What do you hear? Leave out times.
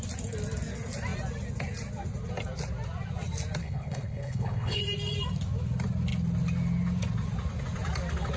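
Busy fish-market din.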